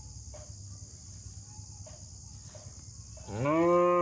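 A cow moos once near the end: a single loud call of just over a second that rises and then falls in pitch. Crickets chirp steadily in the background.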